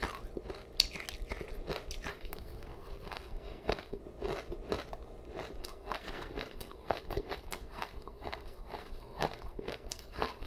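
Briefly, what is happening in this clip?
Close-miked chewing of a mouthful of powdery matcha ice: a dense, continuous run of small crisp crunches.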